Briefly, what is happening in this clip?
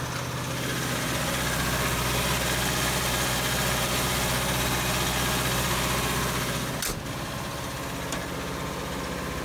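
Perkins diesel engine of a 50 kW generator running steadily inside its sound-attenuated enclosure.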